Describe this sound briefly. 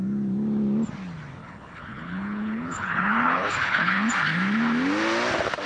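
Toyota 2JZ-GTE twin-turbo straight-six in a drifting Nissan S13, revved hard over and over, its pitch rising and dropping back again and again.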